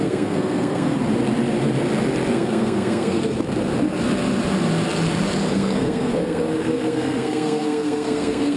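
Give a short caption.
Historic racing car engines running at speed as cars pass on the straight one after another. Several engine notes overlap, rising and falling in pitch, loud and without a break.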